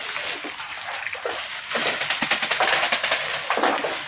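Rain starting to fall, a patter of many small drops that grows louder about two seconds in.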